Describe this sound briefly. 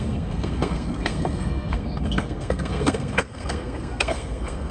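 Stunt scooter wheels rolling over a concrete bowl, a steady low rumble, with scattered sharp clicks and knocks of wheels and deck on the concrete.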